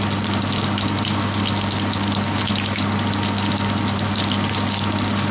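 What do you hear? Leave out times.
Oil sizzling around minced-meat patties (keema bora) shallow-frying in a pan, with a dense, steady crackle. A steady low hum runs underneath.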